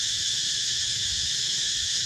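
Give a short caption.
Steady, high-pitched chorus of insects buzzing without a break, holding an even level throughout.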